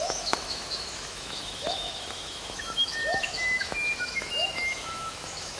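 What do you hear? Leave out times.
Birds calling in a natural soundscape.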